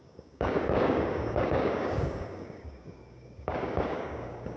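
Fireworks going off in two volleys. The first starts about half a second in as a cluster of sharp bangs and cracks. The second comes just under four seconds in, with one more bang. Each volley dies away over a second or two.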